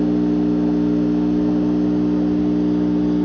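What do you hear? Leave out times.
Steady hum made of several constant low tones over a faint even hiss, unchanging throughout.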